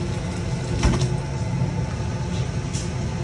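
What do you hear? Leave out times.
Kitchen cookware and utensils clattering and knocking.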